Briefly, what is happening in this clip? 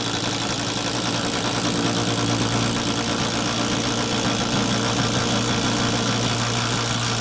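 Hyper Tough 12-volt brushless impact driver hammering steadily as it bores a 5/8-inch paddle bit through a wooden beam.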